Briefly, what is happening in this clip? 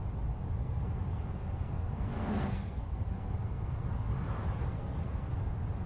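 A truck driving on the road.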